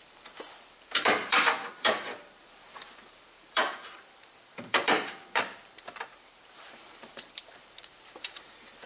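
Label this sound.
ratchet wrench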